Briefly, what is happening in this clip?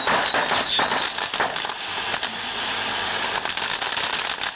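A homemade firecracker ring (heksenkring) going off.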